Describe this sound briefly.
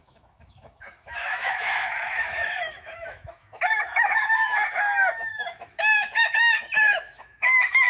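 A spangled Walter Hall Mug gamefowl rooster crowing over and over.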